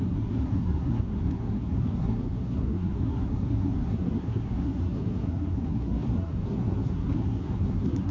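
Jet airliner taxiing, heard from inside the cabin: a steady low rumble from its engines and rolling along the taxiway.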